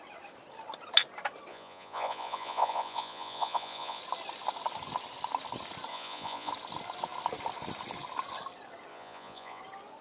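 Water running and splashing from a fish pond's drain pipe into the pit below, starting suddenly about one and a half seconds in and stopping a couple of seconds before the end. A sharp click about half a second in.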